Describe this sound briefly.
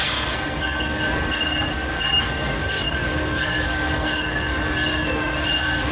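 Union Pacific diesel locomotives creeping past a grade crossing, their engines running with a steady low drone, while the crossing's warning bell rings steadily.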